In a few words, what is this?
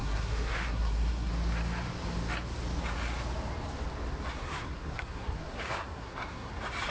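street ambience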